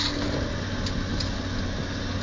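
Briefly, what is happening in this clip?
CAT 320D hydraulic excavator's diesel engine running steadily under load as it digs and swings laterite soil into a dump truck, with a few brief scrapes and clanks from the bucket and the soil.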